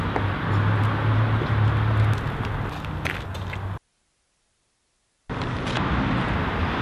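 Loud, steady street noise with a low rumble. About three and a half seconds in it cuts to dead silence for about a second and a half, then the same noise returns.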